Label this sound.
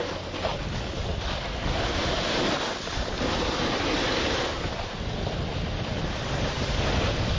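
skiing wind noise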